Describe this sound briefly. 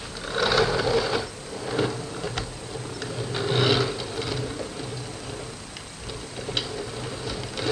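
Model train running along the track on a test run past a newly built platform, its small motor and wheels whirring and clattering on the rails.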